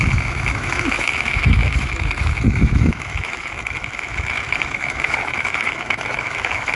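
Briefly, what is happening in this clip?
Plastic toy car pushed by hand along a rough concrete wall: its wheels and axles make a steady, fast clicking rattle.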